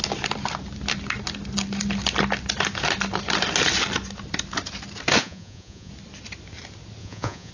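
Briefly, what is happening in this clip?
Pink wax-paper wrapper of a 1985 Garbage Pail Kids pack being torn open and crinkled.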